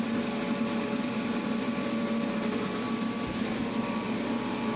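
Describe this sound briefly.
Drinking-straw production machine running: a loud, even mechanical clatter with several steady hums underneath, unbroken throughout.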